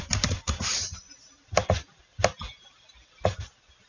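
Computer keyboard being typed on in a quick run of keystrokes, followed by a few single clicks spaced out over the next two seconds.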